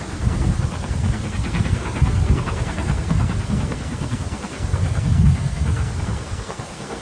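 GWR 5205-class 2-8-0 tank engine No. 5239 steam locomotive working away with a rhythmic chuffing of its exhaust beats, growing fainter as the train pulls away.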